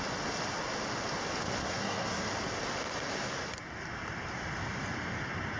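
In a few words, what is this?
traffic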